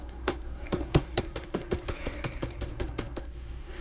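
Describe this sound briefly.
Typing on a white MacBook's plastic laptop keyboard.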